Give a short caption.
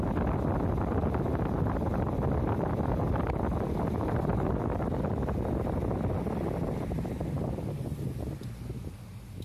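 A car driving along a road makes a steady low rumble of road and wind noise, with wind buffeting the microphone.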